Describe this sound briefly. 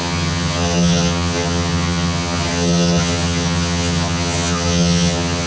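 Tabby-and-white domestic cat purring as it is stroked and drifts toward sleep.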